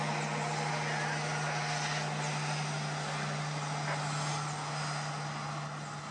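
Passenger train coaches rolling past, giving a steady rushing wheel-and-rail noise over a constant low hum. There is a brief louder swell near the end.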